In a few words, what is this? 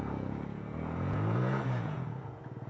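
motorcycle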